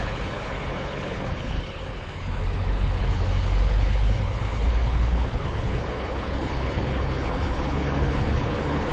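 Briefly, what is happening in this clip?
Heavy diesel engines of tractors and a loaded semi truck running steadily.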